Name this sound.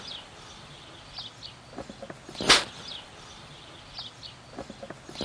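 cracks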